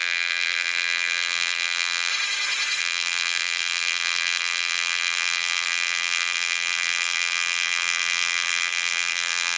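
A 12-volt cordless drill running steadily, its bit boring into a small block of scrap wood.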